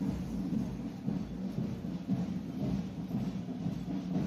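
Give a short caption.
Drums of a marching band accompanying a street procession, heard as a loud, continuous low rumble of drumbeats.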